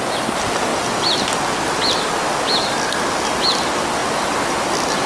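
A bird chirping: about five short high chirps over a steady faint outdoor hiss.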